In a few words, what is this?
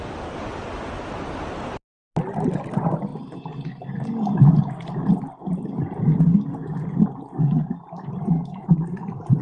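water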